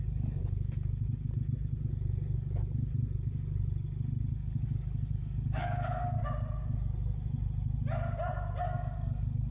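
Ford Focus ST idling steadily through its Borla Pro XS exhaust, a low even drone. A dog barks in two short bursts, about halfway through and again a couple of seconds later.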